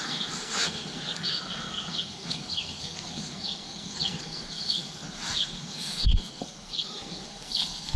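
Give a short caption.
Small birds chirping over and over.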